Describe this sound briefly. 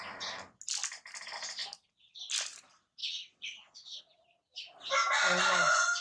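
Birds chirping over and over.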